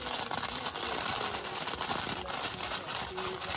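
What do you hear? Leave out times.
Portable butane canister stove burning with a steady hiss under a steel pot of rice, mixed with the crinkling and clicking of a plastic bag being handled.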